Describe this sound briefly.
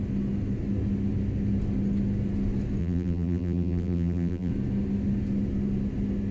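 Kubota M7172 tractor's four-cylinder turbo-diesel engine running at a steady speed on the road, heard from inside the cab as an even, unbroken drone.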